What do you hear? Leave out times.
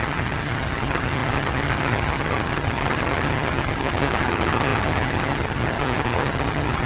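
Steady rain falling, an even hiss of rain on surfaces with no breaks.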